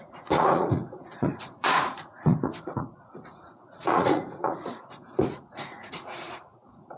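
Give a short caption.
A small ball knocking against an over-the-door mini basketball hoop and the door it hangs on.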